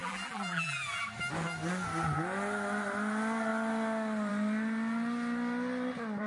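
Rally car engines at high revs: a car passes close, its note falling as it goes by, then an engine pulls hard with its pitch slowly rising, dropping briefly for a gear change near the end.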